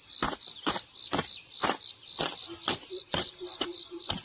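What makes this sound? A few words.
striking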